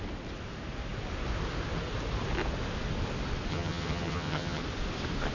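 A steady rushing noise, heaviest in the low end, with a few faint clicks.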